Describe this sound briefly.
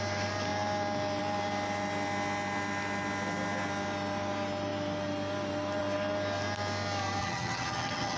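Steady electrical hum with several steady whining tones from the powered wiring of a homemade polystyrene-foam model helicopter.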